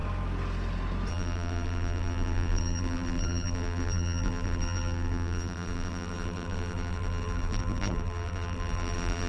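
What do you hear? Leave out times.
Gehl skid steer's engine running steadily as it pushes snow.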